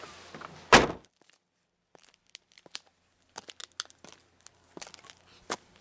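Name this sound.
thump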